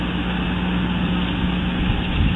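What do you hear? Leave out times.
Steady low hum with hiss from the eagle nest camera's outdoor microphone.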